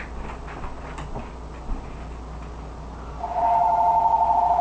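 Telephone ringing: a two-tone trilling ring starts about three and a half seconds in and is still sounding at the end, after a few faint clicks early in the quiet gap between rings.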